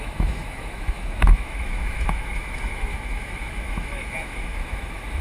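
Steady rush of river water around a kayak on the Youghiogheny, with one sharp knock about a second in and a couple of faint clicks.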